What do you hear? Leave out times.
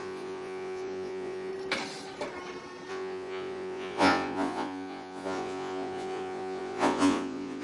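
Grain cake popping machine (rice cake machine) running with a steady hum, broken by sharp pops as the heated moulds release and the cakes puff.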